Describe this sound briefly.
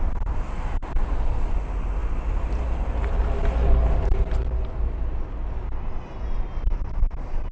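Mountain bike riding a trail, heard through an action camera's microphone: a steady loud rumble of wind buffeting and tyres rolling over the ground.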